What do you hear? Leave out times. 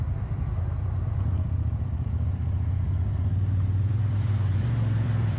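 A Honda Talon 1000R side-by-side's parallel-twin engine runs steadily under way.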